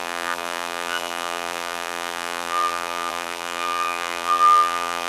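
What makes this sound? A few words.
waterfall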